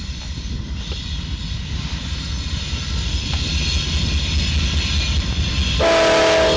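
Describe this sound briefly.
Two diesel locomotives of a rock train rumbling past close by, growing louder as they approach.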